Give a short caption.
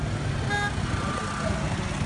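A vehicle horn honks.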